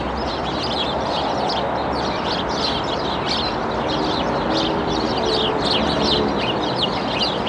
Енисейская ул., Москва, Россия - Not far from Babushkinskaya metro station.
Not far from Babushkinskaya metro station. Near the house on 25 Yeniseyskaya street. You can hear sparrows chirping in the bushes. Cars are driving in the background. Day. The end of a warm winter.
Центральный федеральный округ, Россия, 17 February 2020, 13:21